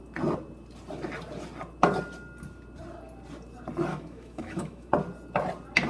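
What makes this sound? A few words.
cooking utensils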